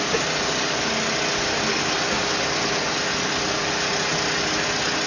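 Boat outboard motor idling steadily, with a couple of light knocks just after the start.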